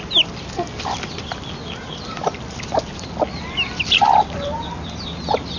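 Chickens clucking in short, scattered calls, the loudest about four seconds in, over many quick high chirps of small birds.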